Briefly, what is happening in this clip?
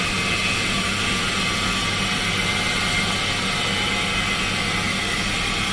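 Blue silica gel beads pouring in a steady stream from a plastic bag into a transformer's silica gel breather, a continuous rattling hiss as the fresh desiccant refills it. A steady low hum runs underneath.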